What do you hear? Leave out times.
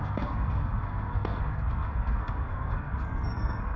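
Tennis ball pocks during a practice set.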